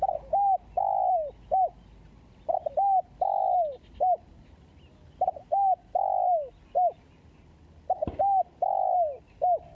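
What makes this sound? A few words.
dove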